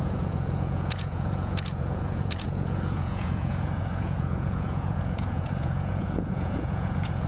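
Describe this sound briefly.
BMP-2 infantry fighting vehicle's UTD-20 diesel engine running loudly with a deep, steady note.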